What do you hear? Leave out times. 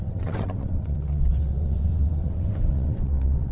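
Stage 2 tuned BMW 330d's three-litre straight-six diesel running steadily, held ready for a launch-control start.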